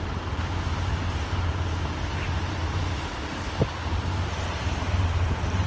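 Diesel engine of a tri-axle dump truck pulling away, a steady low rumble, with a single sharp click about three and a half seconds in.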